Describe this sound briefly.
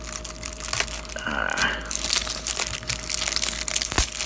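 Clear plastic shrink-wrap being picked at, torn and peeled off a deck of trading cards.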